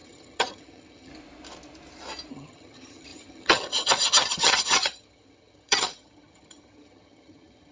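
Steel bar stock scraping and knocking against a steel welding table: a sharp knock, a faint scrape, then about a second and a half of rapid rasping scrapes, and another knock.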